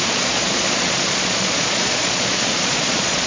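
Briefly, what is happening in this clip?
Waterfall pouring down close at hand, a steady loud rush of falling water heard from the path just behind its curtain.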